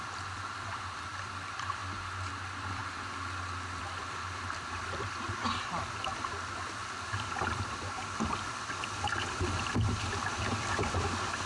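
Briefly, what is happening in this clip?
Water rushing and splashing over a small concrete weir, growing steadily louder as the kayak nears the churning white water at its foot.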